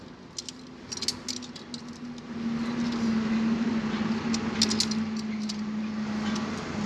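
Metal climbing hardware, carabiners and rigging gear, clinking in scattered sharp clicks as climbing rope is handled and rigged. A steady motor-vehicle engine hum comes up about a third of the way in and holds.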